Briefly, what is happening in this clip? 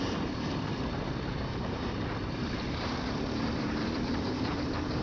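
2008 KTM 530 EXC's single-cylinder four-stroke engine running under way on a dirt road. Its note wavers up and down several times as the throttle changes.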